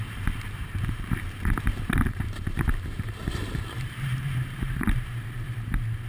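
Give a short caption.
Riding fast down a packed snow slope: edges scraping and chattering over the snow, with wind rumbling on the microphone.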